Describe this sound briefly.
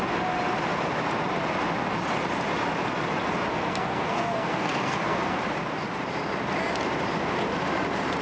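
Loud, steady roar of an airliner's engines heard from inside the passenger cabin, with the plane ready for takeoff.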